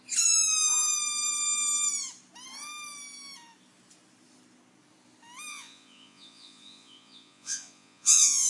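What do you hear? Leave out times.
Siberian husky howling and whining in a high voice. It gives a few short whines.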